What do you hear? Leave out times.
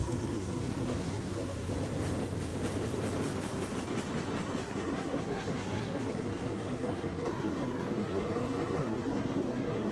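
Diesel freight locomotive horn sounding a long blast, a short blast and a long blast.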